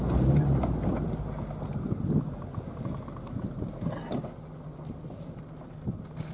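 Suzuki Sidekick 4x4's engine running at low speed on a rough desert dirt track, heard from inside the cab, with a few short knocks and rattles as it goes over rocks. The engine sound drops lower about halfway through.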